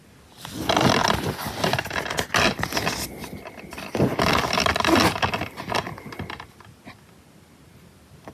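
Clear plastic DVD keep case being handled and opened: scraping and rattling of the plastic, with one sharp snap about two seconds in as the case pops open. More handling follows, then a few faint clicks near the end.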